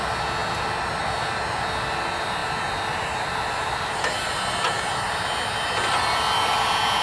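Heat gun blowing steadily on solder-seal heat-shrink wire connectors, shrinking the tubing and melting the low-temperature solder inside. Two sharp clicks come about three and a half and four and a half seconds in, and the blowing gets a little louder near the end.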